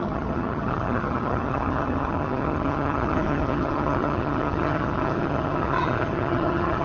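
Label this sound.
bike horn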